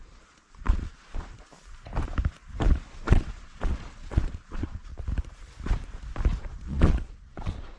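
Footsteps of a hiker walking down a rocky, gravelly mountain trail, about two steps a second, each a dull crunching thud.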